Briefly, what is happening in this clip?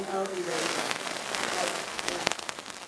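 An audience member asking the presenter a question, faint and off-mic, in two stretches, with a crackling hiss throughout.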